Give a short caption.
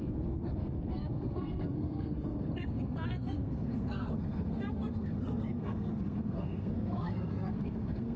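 Wind rumbling on the microphone over a steady low drone, with faint, indistinct voices in the background.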